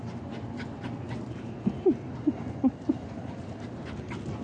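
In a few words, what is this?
dog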